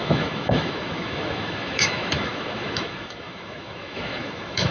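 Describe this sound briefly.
Metal fork mashing boiled squash in a ceramic bowl: irregular light clicks as the fork strikes the bowl.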